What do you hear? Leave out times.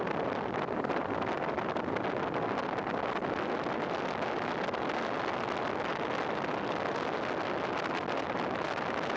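Steady rush of wind on a microphone held outside a moving fire engine's cab window, mixed with the truck's engine and road noise.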